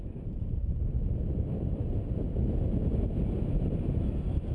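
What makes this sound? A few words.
wind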